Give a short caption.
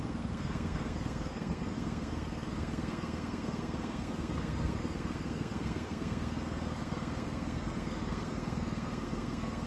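Norwood HD36 portable bandsaw mill's gas engine running steadily.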